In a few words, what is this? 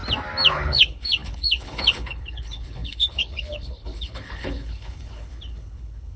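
chick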